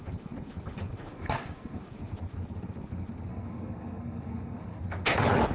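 Steady low room rumble with a short knock about one and a half seconds in and a louder pair of knocks near the end.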